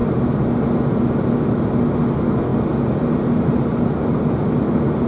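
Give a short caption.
Cabin noise inside a GWR Class 165 diesel multiple unit on the move: the steady drone of its underfloor diesel engine and wheels on the rails.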